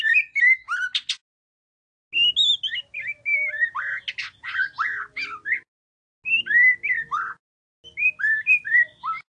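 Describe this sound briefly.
Juvenile white-rumped shama singing in four short bouts of quick whistled notes that swoop up and down, mixed with a few brief harsh notes, each bout broken off by a pause of total silence.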